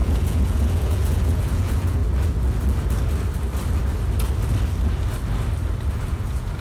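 Loud, continuous low rumble of a train running close by.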